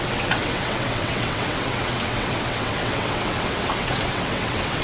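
A few short, sharp clicks at irregular spacing, two of them in quick pairs, over quiet room tone.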